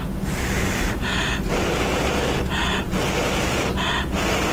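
A woman blowing on a hot spoonful of chicken pot pie to cool it: three breathy blows about a second and a half apart, with softer breathing between them.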